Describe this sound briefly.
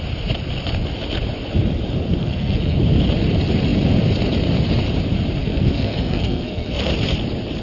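Cross-country skis swishing and scraping along groomed classic tracks, with a low wind rumble on the microphone.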